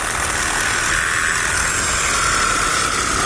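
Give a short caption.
Powered reciprocating saw cutting through a car's laminated windshield.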